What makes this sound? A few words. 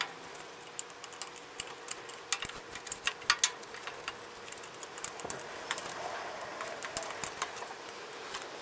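hand tools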